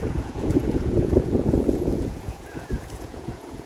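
Wind buffeting the phone's microphone: a gusting low rumble that eases off about halfway through.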